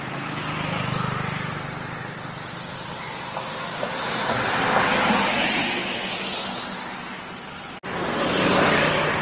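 Road traffic passing on a wet highway: vehicles swell up and fade away one after another, engine hum under tyre hiss. The sound cuts out for an instant a little after seven and a half seconds in.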